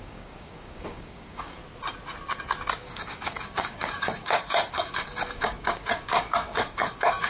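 A small steel trowel tapping and scraping as it packs a dry sand-cement mix into the gap between concrete paving blocks and a linear drain channel. Sharp taps start about one and a half seconds in and grow louder, coming about three a second.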